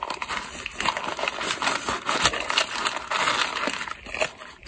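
Paper sandwich wrapper crinkling and rustling as the sandwich is handled, a dense crackle that begins with a sharp click and stops shortly before the end.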